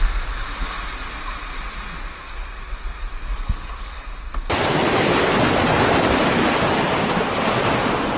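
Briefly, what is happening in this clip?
Rushing water of river rapids around a kayak.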